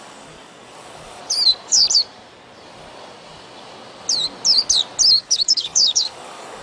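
A caged white-eye (pleci) singing in quick high notes that each slur downward: a short phrase about a second in, then a longer rapid run from about four to six seconds in, over a steady background hiss.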